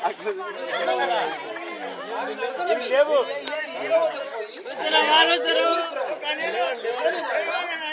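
Several voices talking over one another.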